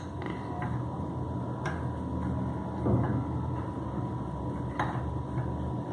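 Metal spoon stirring coarse ground spice mixed with lemon juice in a small glass bowl, scraping through the spice and clinking sharply against the glass three times.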